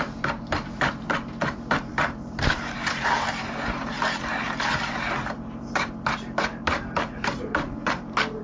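Wire whisk beating pumpkin pie filling in a large mixing bowl: quick rhythmic strokes, about four a second, clicking against the bowl. In the middle the strokes blur into a steadier scraping swish before the clicking strokes resume.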